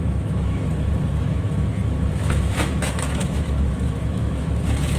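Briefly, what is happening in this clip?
Steady low drone of a kitchen extractor hood over gas burners.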